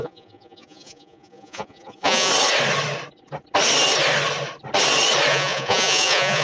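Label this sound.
mitre saw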